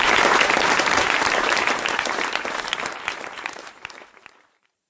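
Audience applause at the end of a live jazz number, the clapping thinning and fading out by about four seconds in.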